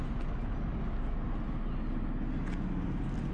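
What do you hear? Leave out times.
City street traffic.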